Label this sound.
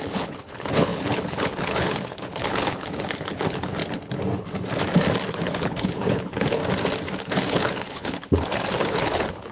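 compost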